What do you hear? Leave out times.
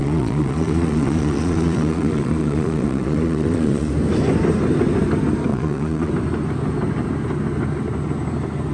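Hidromek 310 crawler excavator's diesel engine running steadily under working load.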